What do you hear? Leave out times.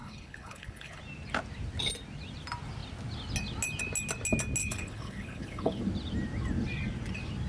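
Outdoor farmyard background.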